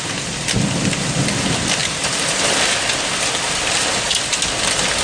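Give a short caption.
Steady heavy rain.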